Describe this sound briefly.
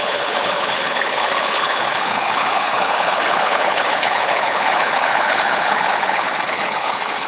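H0-scale model train running along the track, its wheels clattering over the rails with a faint steady whine.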